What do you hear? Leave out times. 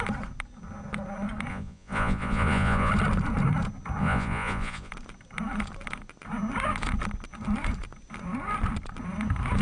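RC rock crawler's motor and geared drivetrain running in bursts, with a whine that rises and falls with the throttle, close up. Tyres and chassis knock and scrape over rocks.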